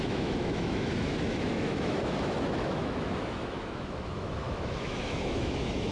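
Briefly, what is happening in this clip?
Ocean surf breaking and washing through the shallows, rising and easing as each wave comes in, with wind buffeting the microphone.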